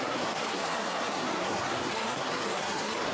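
A steady rushing noise at an even level, with no distinct call or knock standing out.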